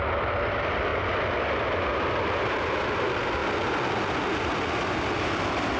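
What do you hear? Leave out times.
Airbus A330's Rolls-Royce Trent jet engines on the landing roll in reverse thrust.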